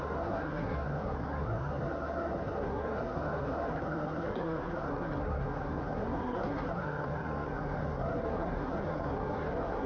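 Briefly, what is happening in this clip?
Backhoe loader's diesel engine running steadily at idle, heard muffled with its low hum shifting slightly now and then.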